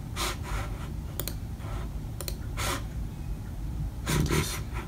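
A few faint, scattered clicks and taps, about six in all, of a device being worked by hand, over a low steady background hum.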